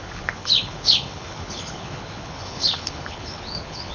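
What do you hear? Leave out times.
Small birds chirping repeatedly outdoors.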